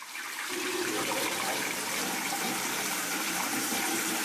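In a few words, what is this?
water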